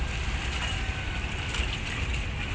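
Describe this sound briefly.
Ferry harbour background: a steady low engine rumble from the ferries under a general wash of noise.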